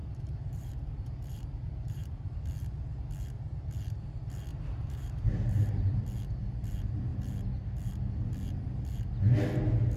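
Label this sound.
ratchet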